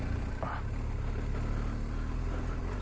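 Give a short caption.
BMW R 1250 GS boxer-twin engine running under way on a dirt road, a steady low rumble.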